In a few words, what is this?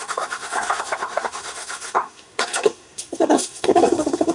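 ink roller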